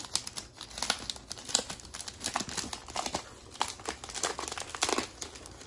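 Plastic shrink wrap on a vinyl LP jacket being opened and peeled back by hand, with dense, irregular crinkling and crackling.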